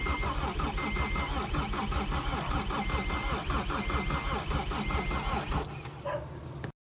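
Diesel engine of a John Deere 326D skid steer turning over on the electric starter in an even, rapid rhythm without catching, stopping near the end: fuel is not yet getting through after the crankshaft rebuild. A short high beep sounds about once a second.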